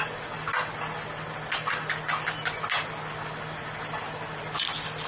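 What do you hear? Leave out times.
Kisses smacking on a kitten's belly: a string of short, irregular lip smacks.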